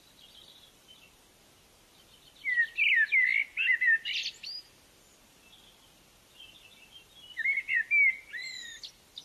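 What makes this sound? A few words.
songbird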